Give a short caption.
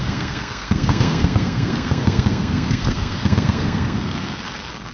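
Aerial fireworks bursting.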